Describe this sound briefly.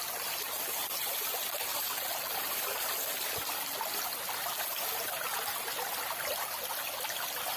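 Shallow rocky stream running steadily over stones, an even trickle of flowing water.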